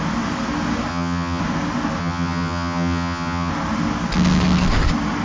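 Steady low hum and hiss of a dark underground room. About four seconds in, a harsh buzzing burst lasting under a second cuts in, the loudest sound here, at the same moment the picture breaks up: a recording glitch.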